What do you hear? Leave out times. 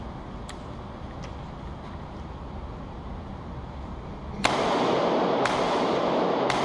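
Bushmaster AR-15 carbine firing in an indoor range lane.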